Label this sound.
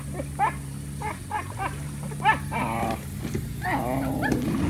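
dog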